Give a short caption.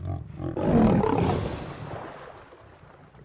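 Male lion snarling at a gaping crocodile, a threat display: several loud, rough snarls.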